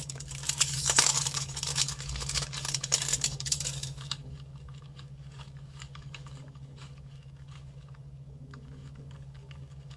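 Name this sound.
plastic packaging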